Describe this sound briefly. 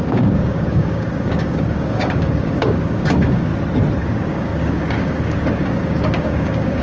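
Motorboat engine running steadily at a constant pitch.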